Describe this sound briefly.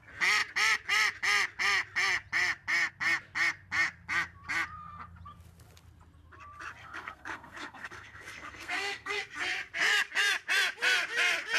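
A flock of domestic ducks quacking loudly, many rapid quacks overlapping in a continuous clamour.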